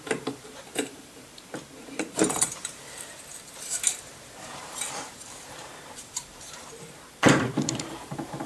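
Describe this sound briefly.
Irregular light metallic clinks and rattles of an aluminium-finned CPU tower heatsink and its mounting hardware being handled.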